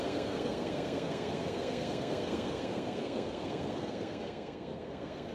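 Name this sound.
wind noise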